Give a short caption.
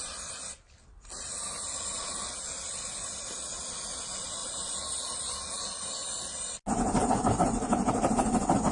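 A twisted-wire bottle brush scrubbed back and forth inside the rusty bore of a small screw jack's body, a rasping, scratchy rubbing that stops and starts several times.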